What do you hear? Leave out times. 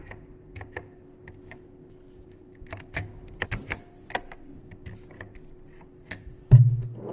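Keys being typed on a computer keyboard.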